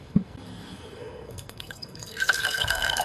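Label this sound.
pouring water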